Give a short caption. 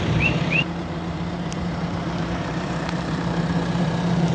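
Diesel engine of a bucket loader (kepçe) running steadily as it carries goat kids in its bucket.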